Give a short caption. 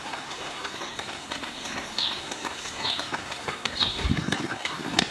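Running footsteps of road-race runners slapping on asphalt as they approach and pass close by, a quick irregular patter of footfalls.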